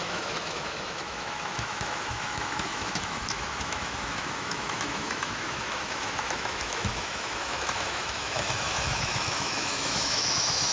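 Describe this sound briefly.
Model train running along the track: a steady rolling noise with scattered clicks.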